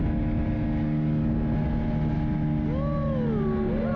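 Speedboat outboard engine running at a steady pitch, with rushing wind and water noise. Near the end come two short rising-and-falling calls over it.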